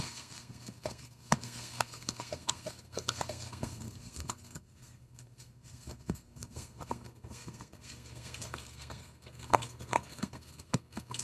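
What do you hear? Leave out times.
Golden retriever puppy chewing on a plastic toothbrush: irregular clicking of teeth on the handle and scratchy rustling, coming in busy spells with quieter gaps between.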